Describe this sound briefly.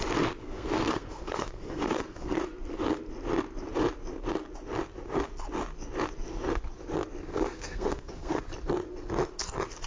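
Crushed coloured ice being bitten and chewed close to the microphone: a continuous run of sharp, rapid crunches as each mouthful is ground between the teeth.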